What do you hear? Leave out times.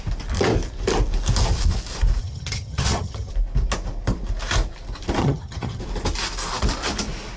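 Hands opening a sealed trading-card hobby box: shrink wrap slit with a box cutter and pulled off with crinkling and rustling, the cardboard lid opened, and the card packs taken out and set down on a table with scattered light knocks.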